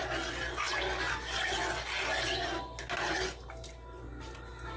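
Metal spoon stirring coconut milk and water into rice in a metal pot: the liquid swishes and the spoon scrapes, with one sharp knock against the pot about three seconds in. It goes quieter for the last second or two.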